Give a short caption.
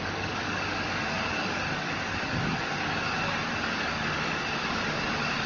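Vintage passenger carriages rolling slowly along a platform.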